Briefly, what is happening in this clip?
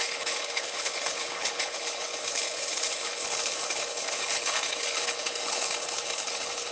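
Stick-welding arc crackling and sputtering as its electrode burns, driving high current through a copper-to-aluminium wire joint in a brass screw terminal under load test.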